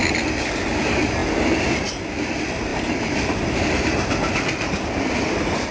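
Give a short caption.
A long string of coal gondola cars on a freight train rolls past, their steel wheels making a steady rumble on the rails.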